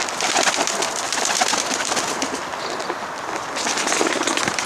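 Domestic tumbler pigeons pecking at feed in a tray: a flurry of quick, sharp beak clicks on grain and grit, thinning out to a softer rustle near the end.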